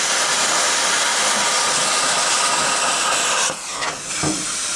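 Plasma cutter cutting through the rusted sheet-steel floor of a VW Type 2 bus battery tray: a loud, steady hiss that cuts off abruptly with a click about three and a half seconds in, after which a quieter hiss carries on.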